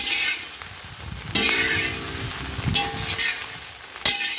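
Whole small bitter gourds sizzling in hot sesame oil in a wok, stirred with a metal ladle. About four sweeps, one every second and a half or so, each brings a surge of louder sizzling. The gourds are cooked through and ready to come out of the oil.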